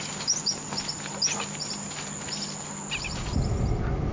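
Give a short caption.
Birds chirping in woodland: short, sharp calls repeated many times over a faint, steady high whine.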